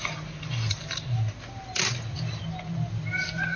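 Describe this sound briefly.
Taro plants being handled and picked by hand: leaves rustling and light clicks.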